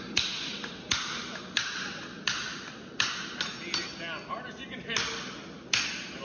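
Hand hammer striking a red-hot knife blank on a steel anvil: a steady run of ringing blows, about one and a half a second, with a short pause a little past halfway. This is hot steel being forged into a blade.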